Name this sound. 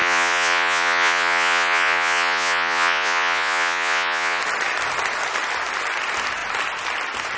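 applause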